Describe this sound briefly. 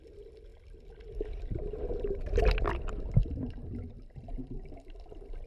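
Underwater swimming sounds heard through a waterproof camera housing.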